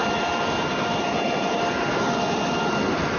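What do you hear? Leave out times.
Handheld leaf blower running at full speed with its nozzle jammed into a hole in a pumpkin, blowing out the pulp.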